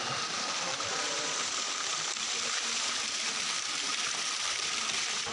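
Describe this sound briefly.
Steady rushing hiss of running water from a garden water shower, with a faint steady tone above it.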